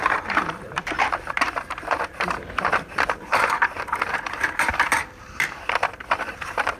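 A crayon rubbed quickly back and forth over paper laid on an Action Plates relief plate: a rapid, uneven run of scratchy strokes.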